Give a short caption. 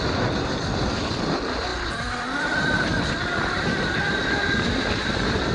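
Riding noise of an electric bike: a continuous low rumble with a thin high whine that comes and goes.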